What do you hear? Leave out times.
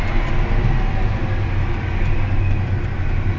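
Farm tractor engine running, heard from inside the cab as it pulls away.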